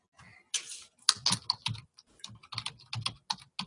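Typing on a computer keyboard: a quick, irregular run of key clicks and taps, picked up by an open microphone on a video call.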